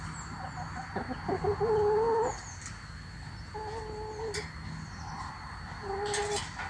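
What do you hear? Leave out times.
Domestic hens calling.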